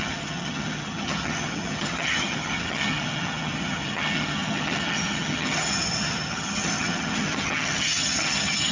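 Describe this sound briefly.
Pakistan Railways passenger coaches of the departing Jaffer Express rolling past, their wheels giving irregular sharp clacks over the rail joints over a steady rumble.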